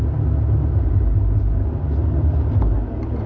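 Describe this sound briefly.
Steady, loud, low mechanical rumble, like a running motor or engine.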